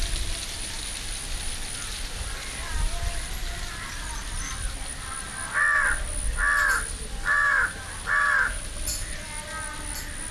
anoops island - karela, india - anoops island